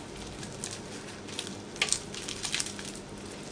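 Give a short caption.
Crisp oven-baked yufka börek crackling as two hands tear a square of it open: scattered sharp crackles and snaps of the flaky layers.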